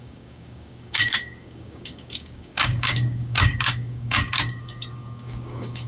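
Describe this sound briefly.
SMC-made Harbor Breeze Carolina ML42LP ceiling fan: a few sharp clicks.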